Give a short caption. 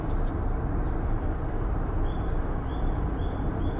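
A steady low rumbling noise runs throughout.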